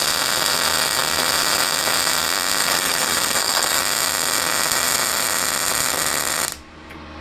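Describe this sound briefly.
MIG welding arc from a DECAPOWER XTRAMIG 200SYN semi-automatic welder, running at its maximum settings (170 A, 19.7 V) on 0.8 mm wire, as it lays a fillet weld on a T-joint in 4 mm steel. The arc sizzles steadily and evenly, a sign that it is burning stably even at full output.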